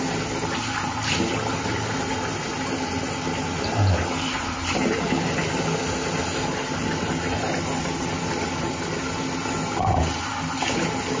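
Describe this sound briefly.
Tap water running steadily into a sink.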